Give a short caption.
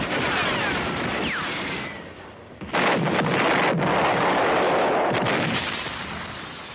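Battle sounds: rifle and machine-gun fire.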